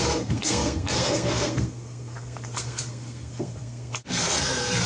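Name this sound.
power drill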